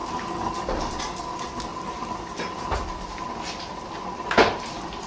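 A laptop burning in open flames, crackling and snapping irregularly, with one sharp, loud crack just before four and a half seconds in.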